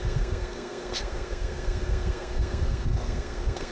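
Wind buffeting the microphone outdoors: an uneven low rumble that rises and falls in gusts, over a faint steady hum.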